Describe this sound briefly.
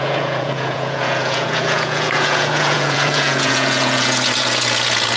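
Single-engine WWII piston fighter flying past overhead, its propeller engine droning steadily.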